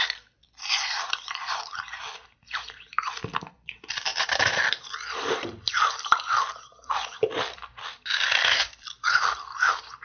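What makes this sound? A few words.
chewing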